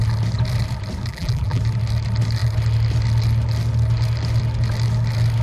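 Evinrude E-TEC outboard motor running steadily at speed with the boat under way, a constant low hum under a wash of wind and water noise.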